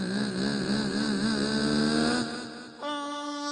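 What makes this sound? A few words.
vocal imitation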